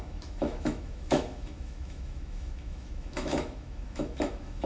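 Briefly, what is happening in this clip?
Keys of a MIDI keyboard controller clacking as it is played, heard only as the keys' own mechanical knocks since the notes go to headphones. The knocks come unevenly, some loud, sometimes several close together.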